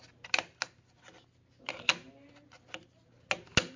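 Handling noise as an Oreo cookie is held and set against a hard tabletop: about five sharp taps and clicks, spread out, the loudest near the end.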